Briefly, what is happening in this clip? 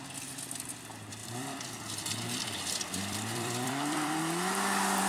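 Volvo rally car's engine revving hard through the gears.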